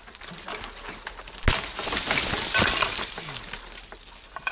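A tree branch snaps with one loud crack under a man's hanging weight about one and a half seconds in. About two seconds of crackling and rustling follow as he drops into dry brush and twigs.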